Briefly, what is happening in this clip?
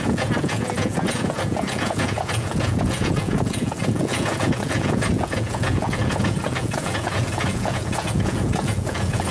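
A horse's hooves clopping along at a walk, over a steady low rumble.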